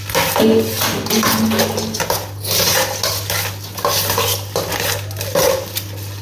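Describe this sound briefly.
Metal knife blade clinking and scraping against a stainless steel mixing bowl as seasoned turkey necks are stirred and tossed, in many irregular clatters.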